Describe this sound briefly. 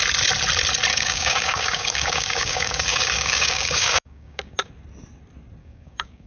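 Eggs sizzling and crackling loudly as they are cracked into hot oil in a frying pan.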